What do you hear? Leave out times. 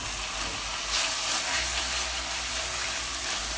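Thick garlic-tomato chutney sizzling in oil in a nonstick wok as it is stirred with a silicone spatula, a steady hiss: the paste has cooked down until the oil separates.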